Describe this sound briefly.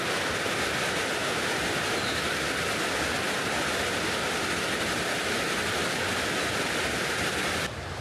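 Steady rushing of river rapids on the Cuyahoga River.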